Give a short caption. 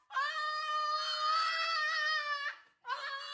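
French bulldog howling in long, steady, high-pitched wails.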